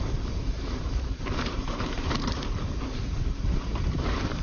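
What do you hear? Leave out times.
Wind buffeting a GoPro action camera's microphone while mountain biking, over a steady rumble of tyres on a rough track, with scattered knocks and rattles from the bike.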